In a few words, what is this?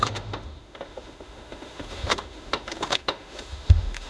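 handling noise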